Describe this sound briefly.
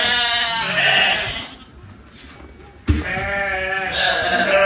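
A flock of sheep and lambs bleating, many wavering calls overlapping almost without pause.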